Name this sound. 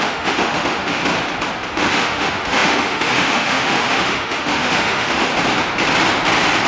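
firecrackers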